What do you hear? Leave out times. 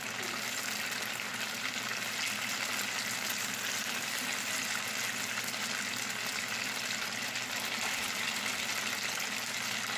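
Hot oil sizzling steadily in a frying pan as cubes of steamed tofu are shallow-fried in it, more cubes being dropped in by hand; the oil foams around the wet tofu.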